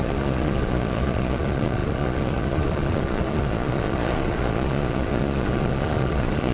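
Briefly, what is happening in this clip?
Yamaha R15 V3 sport bike's 155 cc single-cylinder engine running at a steady high-speed cruise, its note held almost constant, under heavy wind noise on the microphone.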